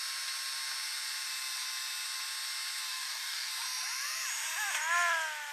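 Flatbed tow truck's hydraulic bed system whining steadily as the loaded tilted bed is lowered. About three and a half seconds in, the pitch wavers up and down and grows louder for a second or two, then settles back.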